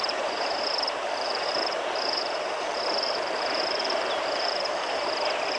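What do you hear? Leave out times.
Steady rush of flowing river water.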